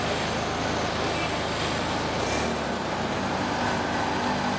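Street traffic on a wet road: a steady wash of tyre hiss and running engines.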